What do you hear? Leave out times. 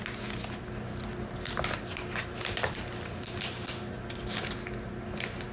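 A sheet of paper being folded and creased by hand on a table.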